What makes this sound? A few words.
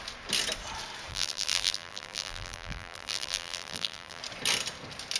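ratchet wrench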